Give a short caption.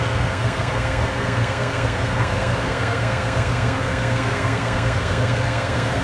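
Passenger ferry under way: a steady low engine drone with a constant hum and several steady tones over it, and water rushing past the hull.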